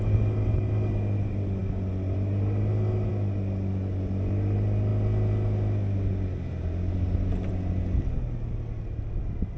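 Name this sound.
scooter engine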